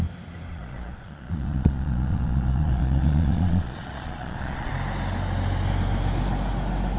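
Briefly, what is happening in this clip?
Diesel engine of a heavy tractor-trailer garbage hauler running and passing close by, a deep low note that swells and falls.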